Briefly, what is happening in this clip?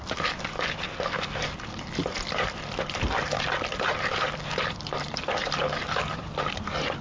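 A plastic fork stirring and scraping thick zucchini pancake batter in a plastic bowl, with many quick clicks and taps against the bowl.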